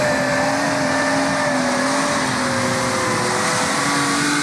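Mitsubishi Pajero V6 engine held at high revs under heavy load, its note steady and dipping slightly in pitch near the end, with a constant hiss of tyres spinning and throwing mud.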